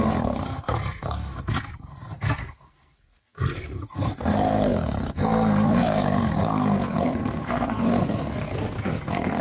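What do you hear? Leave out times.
A lion and a tiger fighting, roaring almost without a break.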